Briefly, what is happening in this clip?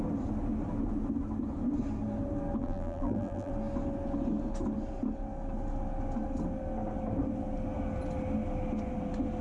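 Running noise of an E257 series electric train heard from inside the car: a steady rumble of wheels on rail with a low hum.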